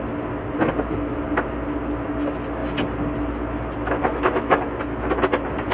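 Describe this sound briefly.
Clicks and light knocks of an LCD TV panel being reassembled: the plastic diffuser sheet is handled and the frame set and pressed into place.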